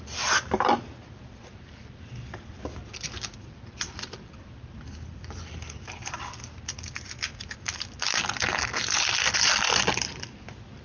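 Unboxing handling noises: the cardboard box scraping open near the start and scattered small taps and clicks. Then a loud stretch of about two seconds of plastic wrap crinkling and tearing as the sealed lighter is unwrapped.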